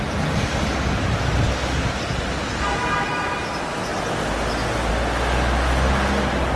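Wind buffeting the camcorder microphone in low gusts over a steady outdoor rushing noise, with a brief pitched whine about two and a half seconds in.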